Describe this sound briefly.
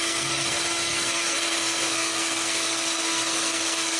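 Vevor 1100 W portable variable-speed metal-cutting bandsaw running at mid speed, its blade cutting through a 10 mm by 25 mm mild steel bar under the saw's own weight. It makes a steady high whine with an unchanging pitch.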